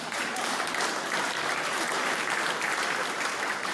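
Audience applauding: a crowd clapping hands steadily and densely after a speech.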